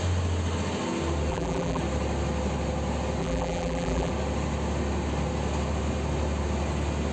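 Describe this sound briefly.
Mercedes-Benz O305 city bus heard from inside the cabin.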